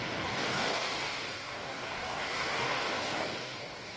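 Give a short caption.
Small waves breaking and washing up a sandy beach.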